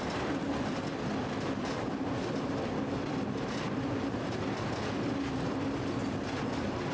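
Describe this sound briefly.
Hong Kong double-deck electric tram running along the street, heard from on board: the steady rolling noise of its steel wheels on the rails, with a faint hum.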